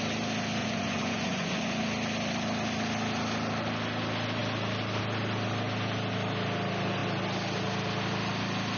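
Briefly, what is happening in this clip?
Multi-purpose chopper-shredder machine running steadily.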